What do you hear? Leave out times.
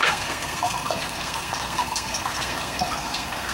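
A paper sack of pine cones tipping over onto carpet.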